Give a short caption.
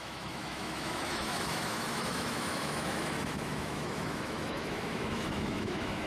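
A regional railcar train running past close by along the platform.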